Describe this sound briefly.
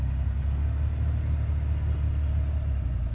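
Jeep engine running at low revs during a rock crawl, the throttle eased up and down so the low drone shifts slightly in pitch.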